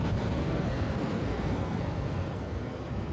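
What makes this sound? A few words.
surf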